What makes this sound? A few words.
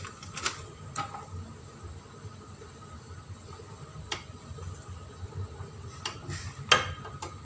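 cooking pot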